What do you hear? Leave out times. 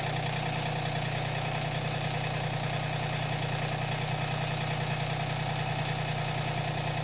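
John Deere 770 compact tractor's three-cylinder diesel engine idling steadily.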